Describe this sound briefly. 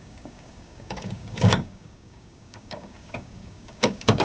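Freshly machine-cut key being worked into a 1993 Dodge Shadow's door lock cylinder and turned: a string of short metallic clicks and rattles.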